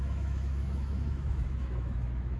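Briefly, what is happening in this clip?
Steady low rumble of a car driving at highway speed, heard from inside the cabin: engine and tyre noise.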